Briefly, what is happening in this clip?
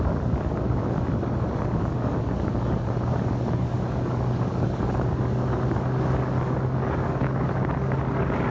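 Outboard motor of a coaching launch running at a steady speed with a constant hum, mixed with wind buffeting the microphone.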